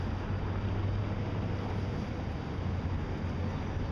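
Steady low engine hum under a continuous rushing, wind-like noise, with no distinct events.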